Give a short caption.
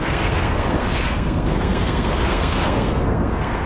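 Wind buffeting the microphone of a body-worn action camera during a fast ski run, with skis hissing and scraping over firm groomed snow. The rush swells and dips with each turn.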